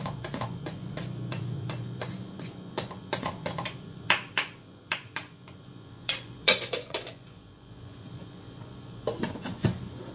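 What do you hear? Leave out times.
A cooking utensil knocks, clinks and scrapes irregularly against a pan as rice noodles (bihon) are stirred and mixed while they cook in added hot water.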